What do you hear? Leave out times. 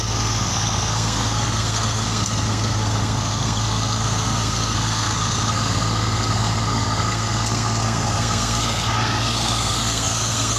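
Tractor-powered wheat thresher running steadily at work, a constant loud drone of the tractor engine and the spinning threshing machine.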